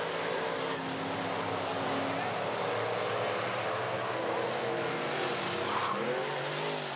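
Limited Sportsman dirt-track race cars running at racing speed, their engines loud and revving steadily. About five and a half seconds in, the engine pitch rises and falls as cars pass.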